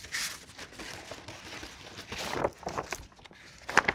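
A long roll of painted paper being unrolled and spread on a table, the paper rustling irregularly, with a louder crinkle about four seconds in.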